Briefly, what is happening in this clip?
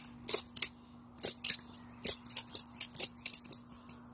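A bird chirping in quick groups of three short notes over a steady low hum.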